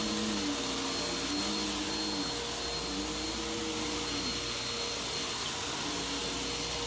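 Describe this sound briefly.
Bissell PowerForce Helix bagless upright vacuum cleaner running on carpet: a steady whooshing motor whine, with a lower note that rises and falls in pitch over and over.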